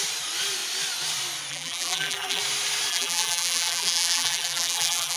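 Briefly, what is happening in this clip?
Handheld electric drill running against a transmission case.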